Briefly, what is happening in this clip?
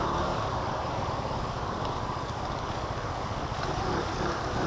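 SYM scooter's engine running at low speed in slow traffic, under a steady rush of wind and road noise.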